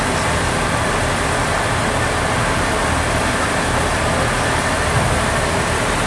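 Class 143 Pacer diesel multiple unit idling steadily at the platform: its underfloor diesel engines give a constant low rumble.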